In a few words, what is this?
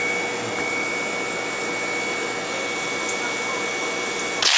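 gunshot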